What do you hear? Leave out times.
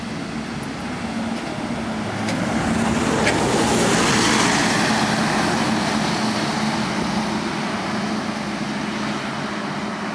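Single-deck bus running with its engine cooling fan going.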